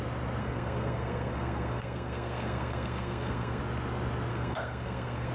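Steady low hum with a few light metallic clicks of hand tools on a transmission cooler line and its hose clamps, and one sharper click near the end.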